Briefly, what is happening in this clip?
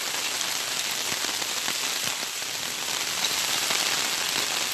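Heavy hail and rain falling on paved ground: a dense, steady hiss full of small sharp ticks from hailstones striking.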